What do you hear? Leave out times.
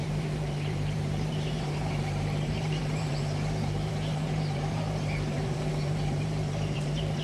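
Ship's diesel engines running steadily: a deep, constant hum with a low throb beneath it.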